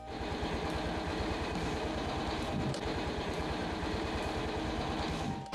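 Small motorcycle engine idling, a steady fast putter.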